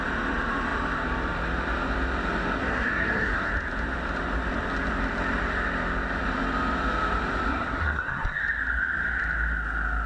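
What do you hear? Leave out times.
Go-kart engine heard close up from on board, running continuously with its pitch rising and falling as the kart brakes and accelerates through the corners, over a steady low rumble.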